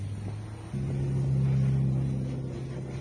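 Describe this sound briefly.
Pressure washer running.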